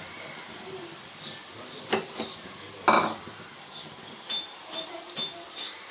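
Garlic-ginger paste sizzling faintly in hot ghee in a cooking pot, with a few soft knocks and then about five sharp, ringing clinks of a spoon against the pot in the second half.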